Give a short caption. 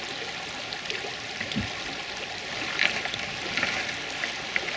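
Steady rush of running water.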